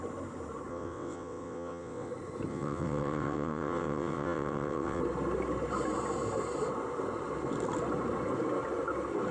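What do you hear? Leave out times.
Muffled underwater sound picked up by a diving camera: scuba regulator breathing and rumbling exhaust bubbles.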